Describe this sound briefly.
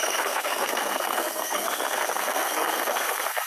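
A sanding sponge scrubs back and forth over a wet alloy wheel, making a dense scratchy hiss.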